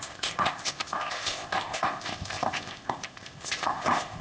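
Small rubber handball slapped by gloved hands and smacking off the wall and court during a fast one-wall handball rally: a string of sharp slaps, roughly two a second.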